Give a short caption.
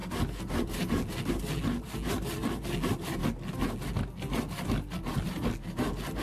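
Metal hand plane shaving pine lumber in repeated quick strokes, each stroke a dry rasping scrape as the blade cuts a shaving.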